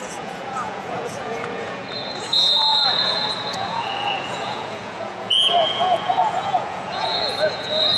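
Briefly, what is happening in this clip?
Referees' whistles from elsewhere in a wrestling arena: several short and longer blasts at two different pitches.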